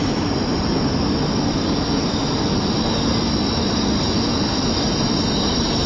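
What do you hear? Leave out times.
E5 series Shinkansen pulling into the station and slowing to a stop. It makes a steady rumble under a high whine that drops in pitch as the train slows.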